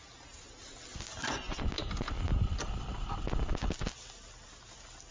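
Hand socket ratchet clicking in short, irregular runs as motorcycle front brake caliper mounting bolts are tightened by hand, over a low rumble of handling. The clicking stops about four seconds in.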